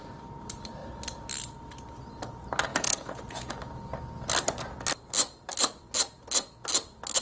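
Socket ratchet clicking as an 8 mm screw is backed out of a Briggs & Stratton 550EX engine's plastic cover: a few scattered clicks at first, then an even run of about two to three clicks a second through the second half.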